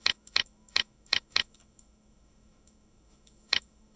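Computer mouse button clicking: six quick clicks in the first second and a half, then two more near the end.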